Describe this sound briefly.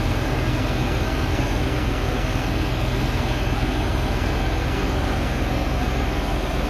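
Engine of the sand-unloading dredge pump running steadily with a low drone, under a continuous rush of pumped water and sand slurry.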